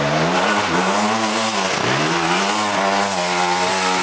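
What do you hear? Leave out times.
Enduro dirt bike engine revving hard under load on a steep climb.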